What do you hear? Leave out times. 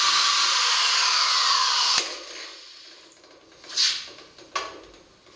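Electric drill boring into the bronze of a gong, a loud high screech and whine whose pitch dips and recovers a couple of times, drilling out a stress-cracked section.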